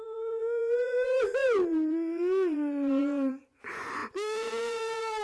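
A man howling like a dog: a long wavering howl that slides down in pitch, a sharp breath in, then a second howl that starts near the end.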